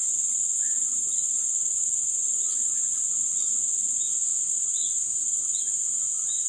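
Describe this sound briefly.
Steady high-pitched drone of forest insects.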